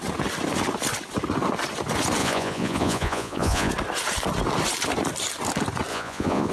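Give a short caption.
Footsteps crunching through snow, a steady run of steps as a person walks through brush.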